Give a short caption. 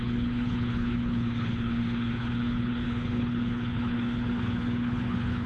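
Massey Ferguson 2640's six-cylinder diesel working under steady load, driving a JF forage harvester as it chops grass and blows it into a trailer. The engine and harvester make a continuous, even drone with one strong steady hum, mixed with the smaller tractor running alongside.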